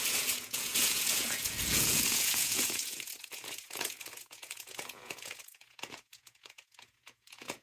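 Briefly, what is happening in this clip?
Mylar foil balloon crinkling and crumpling as hands squeeze and flatten it to push the air out. The crinkling is nearly continuous for most of the time.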